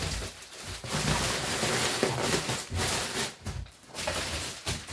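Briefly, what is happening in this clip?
Plastic bubble wrap and inflated air-pillow packing rustling and crinkling as it is handled in a cardboard box.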